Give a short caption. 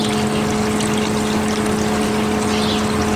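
A steady, even hum with a continuous rushing sound like running water underneath it.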